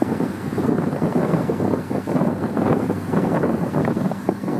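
Wind buffeting the microphone on an open motorboat running fast, over the steady hum of the boat's engine and the rush of the hull through the water.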